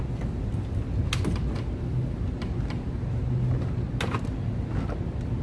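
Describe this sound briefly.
Scattered light clicks and knocks of hand work on a car's radiator cooling fan assembly and its clips.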